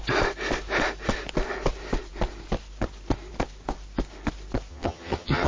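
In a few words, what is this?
footsteps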